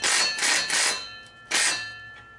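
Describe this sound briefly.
Ryobi cordless impact wrench running in short bursts of rapid hammering.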